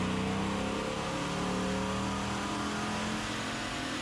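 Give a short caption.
Dodge Durango R/T's 5.7 L HEMI V8 pulling at wide-open throttle on a chassis dyno in stock form, with the stock air box.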